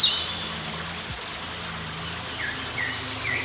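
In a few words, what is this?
songbird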